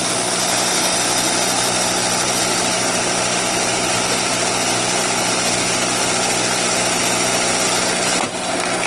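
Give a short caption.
Sony CV-2000 reel-to-reel videotape recorder rewinding at speed, a steady mechanical whir with several steady hum tones from its open tape transport.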